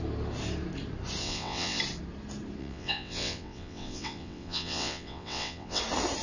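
Chopsticks clinking and scraping against a bowl as a person shovels food into the mouth from the bowl's rim, with many short irregular clicks and a few brief ringing clinks.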